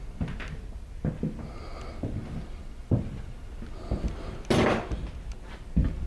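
Scattered footsteps and light knocks on a bare floor in an empty, gutted room, with a short, louder scraping rustle about five seconds in.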